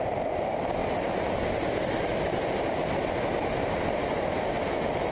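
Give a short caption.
Motorcycle cruising at a steady speed: engine running under an even rush of riding noise, with no gear changes or revving.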